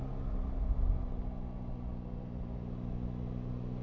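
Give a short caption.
Motorcycle engine running under way over low wind rumble.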